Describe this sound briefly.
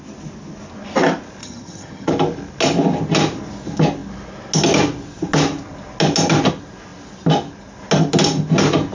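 Irregular metallic clinks and knocks of steel fittings and a hand tool against a brass pressure gauge's threaded inlet as a PTFE-taped parallel fitting is screwed in and tightened.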